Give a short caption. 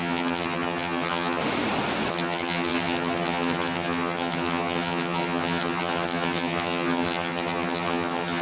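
Mountain stream rushing over boulders in small cascades.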